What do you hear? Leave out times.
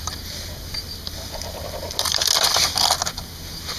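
Handling noise as an ice-fishing tip-up is lifted from the hole and its line is pulled in by hand: a few faint clicks.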